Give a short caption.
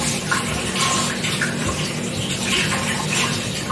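Kitchen tap running steadily while raw chicken is rinsed under it, with a few soft knocks.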